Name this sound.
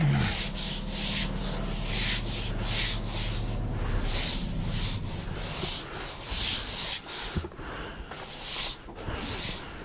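broom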